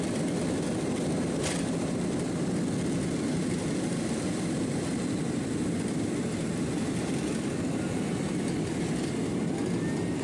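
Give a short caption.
Jet airliner engines at takeoff power, heard from inside the cabin: a loud, steady, deep noise through the takeoff and initial climb.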